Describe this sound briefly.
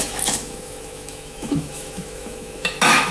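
Electric mixer grinder (mixie) running steadily, grinding grated carrot with water into a fine pulp for juice.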